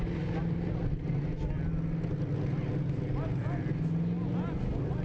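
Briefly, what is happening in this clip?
Several demolition derby trucks' engines running on and off the throttle, a loud, mostly steady drone whose pitch shifts slightly, with voices mixed in.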